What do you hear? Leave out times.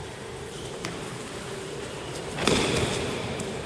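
Bodies falling onto tatami mats as aikido throws are practised: four heavy thuds, each echoing in the large hall, over a steady low hum.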